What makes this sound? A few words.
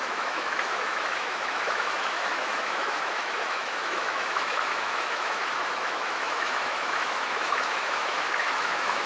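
stream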